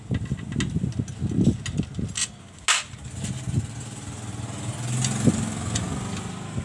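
An engine running, steadier and louder from about four and a half seconds in, with scattered clicks and knocks of a hand tool on the scooter's CVT cover bolts and one sharp metallic clack about three seconds in.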